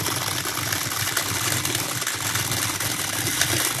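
Two small 300 RPM DC gear motors of a robot car running steadily, a low whir, driven backward on the gesture command.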